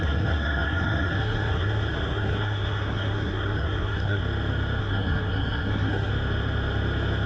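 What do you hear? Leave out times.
Riding sound from a sport motorcycle heard through a bike-mounted camera.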